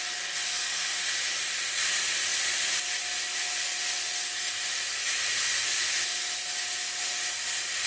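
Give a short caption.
Small metal-working lathe running while its cross-slide tool cuts steps into a spinning wood blank. The cut makes a steady hiss, with a thin steady whine from the machine underneath.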